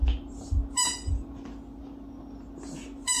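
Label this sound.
toy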